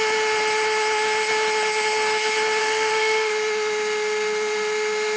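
Compact tractor travelling at a steady speed with a loaded front-end loader bucket: its drivetrain gives a steady high-pitched whine that holds one pitch.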